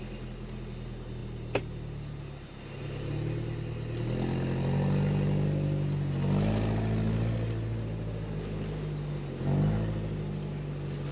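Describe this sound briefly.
A 4x4's engine heard from inside the cabin while driving on loose sand.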